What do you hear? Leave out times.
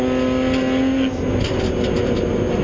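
BMW M3 rally car's engine heard from inside the cabin, pulling hard with its pitch climbing slowly along a straight.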